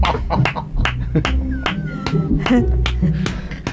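Rhythmic hand clapping, about five sharp claps a second, with people laughing underneath.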